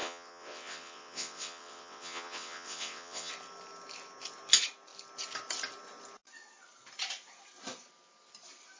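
A metal spoon stirring and scraping a thick mix of tapioca and beef in a pan: irregular clicks and scrapes over a steady hum, cutting to a quieter stretch with a few clicks about six and a half seconds in.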